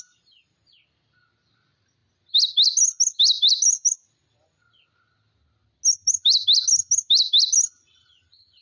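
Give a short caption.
Cinereous tit singing.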